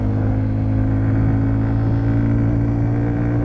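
Sinnis RSX 125 motorcycle engine running at steady revs while riding, heard from on board, its pitch holding level.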